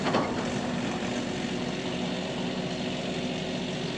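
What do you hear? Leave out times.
Kioti compact tractor's diesel engine running.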